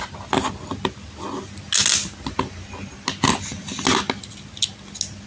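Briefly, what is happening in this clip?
Plastic Lego bricks being handled and pressed together by hand: irregular sharp clicks and snaps.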